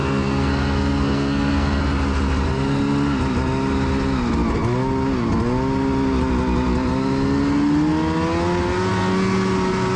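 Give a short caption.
Arctic Cat Riot 8000 snowmobile's two-stroke 800 twin running down a trail. Its pitch rises and falls again and again as the throttle is worked.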